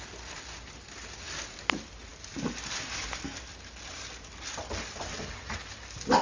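Havanese puppies moving about on the floor, with one inside a fabric play tunnel: faint scattered rustling and light patter. A sharp click comes about one and a half seconds in and a louder brief sound near the end.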